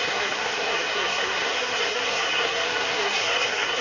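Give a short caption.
Fuji Semi Pro 2 HVLP spray system's two-stage turbine running, a steady blower whine with air rushing through the hose and spray gun.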